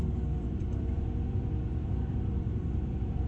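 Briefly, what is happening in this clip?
Tractor engine running steadily.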